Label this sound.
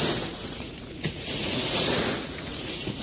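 rake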